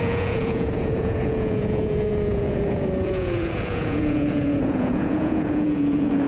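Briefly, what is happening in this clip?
Sport motorcycle's engine running under way, its pitch sinking as the throttle comes off and climbing again as it pulls.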